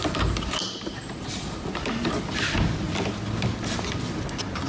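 Scattered small clicks and light knocks from a rubber electrical cord and its plastic plug being handled and pushed into a socket on the machine's panel.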